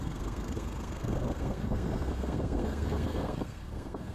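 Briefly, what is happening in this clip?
Motorcycle running along a road, its engine rumble mixed with wind buffeting the microphone.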